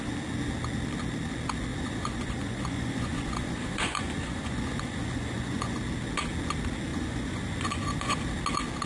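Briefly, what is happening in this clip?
Scattered metallic clinks, clicks and knocks at irregular intervals from handling an e-bike motor controller's aluminium housing, its wires and hand tools, over a faint steady hum.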